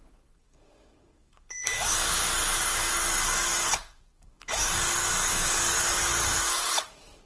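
Cordless drill with a 3/32-inch bit running at a steady speed, drilling holes into a rover wheel's hub. It runs twice, about two seconds each time: once starting about one and a half seconds in, and again from about four and a half seconds in, with a short pause between.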